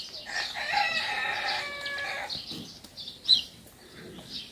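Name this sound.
rooster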